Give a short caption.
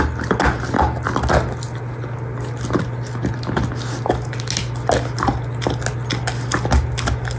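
German shorthaired pointer gnawing on a beef soup bone.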